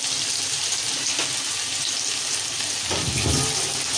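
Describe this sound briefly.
Boiled potato pieces sizzling in hot oil in a karahi, with a steady frying hiss.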